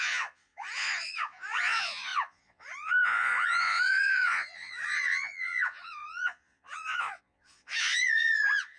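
A baby shrieking in a run of high-pitched squeals, about nine in all, with short breaks between them; the longest lasts about a second and a half, a little over two and a half seconds in.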